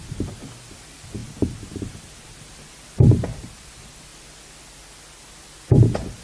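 Steel-tip darts striking a Winmau Blade 6 bristle dartboard: two sharp thuds about two and a half seconds apart, each dying away over about half a second. Before them, a few lighter knocks and scrapes as darts are pulled out of the board.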